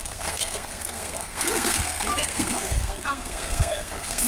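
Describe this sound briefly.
Lake water splashing and sloshing around a swimming Newfoundland dog and a person wading beside it, with people's voices in the background.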